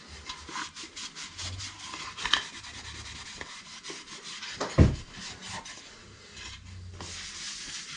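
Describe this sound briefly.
Hand rubbing on wood.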